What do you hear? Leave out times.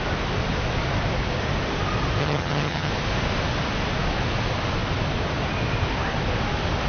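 The HSBC Rain Vortex, a 40-metre indoor waterfall, pouring from the roof opening into its pool: a steady, even rush of falling water.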